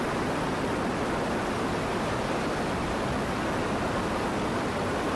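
Loud, steady rushing noise with no tone or rhythm, cutting off suddenly near the end.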